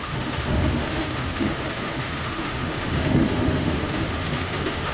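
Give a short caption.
Steady rain falling, with many small drop ticks.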